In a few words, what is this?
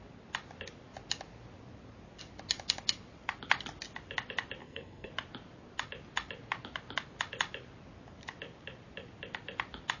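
clicking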